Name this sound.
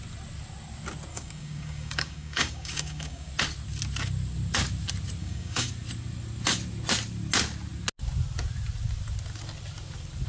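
knocking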